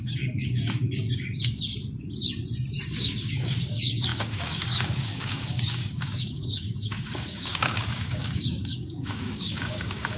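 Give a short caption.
Dusty charcoal briquettes being crumbled and crushed by hand: a dense, irregular run of dry, crisp crunching and crackling as the lumps break apart into powder.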